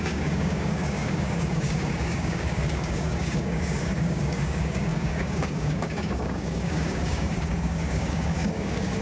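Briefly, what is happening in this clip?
Narrow-gauge steam train running, heard close to HSB steam locomotive 99 7240-7: a steady rolling and running noise of the wheels on the track.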